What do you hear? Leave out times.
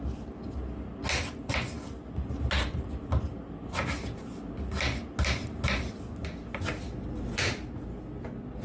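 Irregular clicks and knocks of household objects being handled, set down and moved.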